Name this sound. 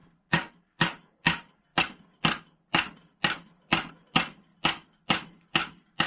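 hammer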